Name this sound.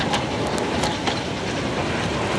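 train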